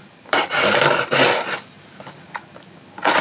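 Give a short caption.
Cardboard box and packaging being handled and opened: irregular rustling and rubbing with scattered knocks and clicks.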